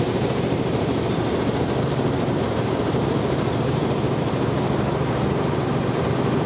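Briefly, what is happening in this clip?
Robinson R44 Clipper II helicopter in flight, heard from inside the cabin: its six-cylinder Lycoming piston engine and rotor running steadily at cruise power. The noise is loud and even.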